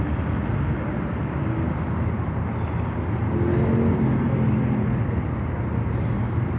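Steady outdoor background noise: a low rumble and hiss like distant traffic, swelling a little around the middle, with a few light clicks near the end.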